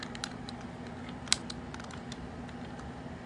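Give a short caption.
Small plastic clicks and taps from a vintage Transformers G1 Hot Rod toy being turned over in the hands.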